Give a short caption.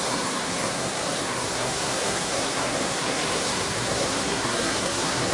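Small waves breaking and washing up a sandy beach: a steady hiss of surf that swells and eases slowly.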